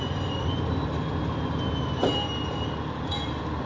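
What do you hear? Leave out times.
Garbage truck's diesel engine running steadily.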